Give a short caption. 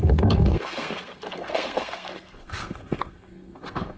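Water sloshing and splashing around a fishing kayak while a hooked redfish is fought at the side, with scattered small clicks and knocks.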